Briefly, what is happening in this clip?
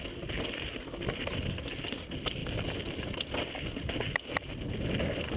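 Mountain bike rattling over a rocky trail at speed, with frequent sharp knocks and clicks, under a steady rush of wind noise on the microphone.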